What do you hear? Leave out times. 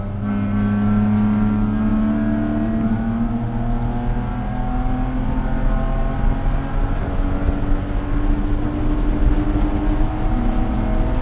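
In-cabin sound of a BMW E46 race car's straight-six engine at racing speed, its pitch rising and falling through the gears, with wind and road noise.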